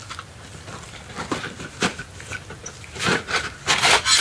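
Light clicks and taps, then a run of crinkling and rustling that is loudest near the end: a bag being handled while a folded sheet-metal camp stove is pulled out of it.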